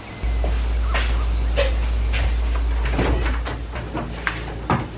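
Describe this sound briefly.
A clear plastic organizer bin set onto a fridge shelf with a sharp click and a few light plastic ticks.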